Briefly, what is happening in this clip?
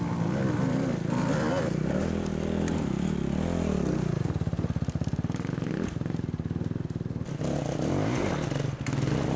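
Enduro dirt bike engines revving as several bikes ride past one after another, the engine pitch rising and falling with the throttle.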